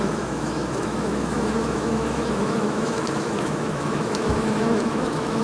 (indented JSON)
{
  "title": "Beehives at Byeonsan",
  "date": "2017-05-05 10:00:00",
  "description": "Man-made beehives at ground level within Byeonsan National Park",
  "latitude": "35.64",
  "longitude": "126.58",
  "altitude": "61",
  "timezone": "Asia/Seoul"
}